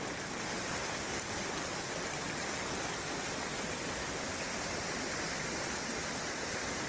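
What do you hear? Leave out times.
Steady rush of a fast mountain stream tumbling white over boulders.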